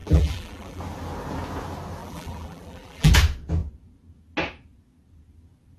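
A front door being opened, then pulled shut with a loud thud and a second knock as it latches, followed about a second later by a sharper click.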